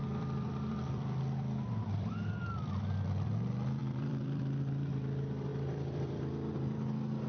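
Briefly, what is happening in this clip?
Monster truck engine running hard as the truck drives around the arena.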